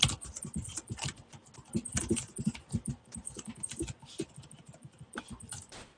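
Typing on a computer keyboard: a quick run of key clicks as a sentence is typed, thinning out near the end.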